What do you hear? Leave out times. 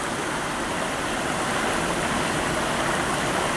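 Small waterfall with a drop of about one metre, pouring into a rocky pool.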